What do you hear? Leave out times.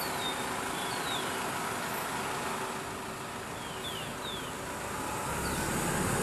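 Transit buses running at a stop with a steady engine whine.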